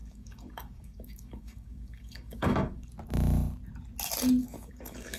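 Close-miked crunching and chewing of loaded nacho tortilla chips, with a few louder gulps and mouth sounds midway as ginger ale is drunk from a can.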